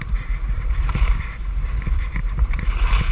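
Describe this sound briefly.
Skis hissing and scraping over packed, chopped snow, swelling and fading with each turn, over a steady wind rumble on the microphone.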